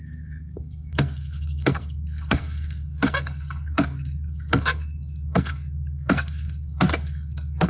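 Hatchet chopping into a dry fallen tree trunk: about ten sharp strikes, roughly one every three-quarters of a second, starting about a second in.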